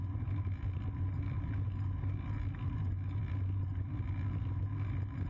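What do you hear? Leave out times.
Steady low rumble of wind buffeting and ride vibration picked up by a seat-post-mounted GoPro Hero 2 on a moving bicycle, loud and unbroken.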